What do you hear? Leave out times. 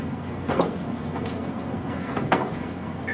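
Steady low mechanical hum with a few short, sharp clatters.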